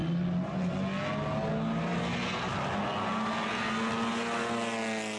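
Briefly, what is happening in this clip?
WTCR touring cars with turbocharged 2.0-litre four-cylinder engines passing at racing speed one after another, each engine note climbing in pitch through a gear and dropping at the upshift.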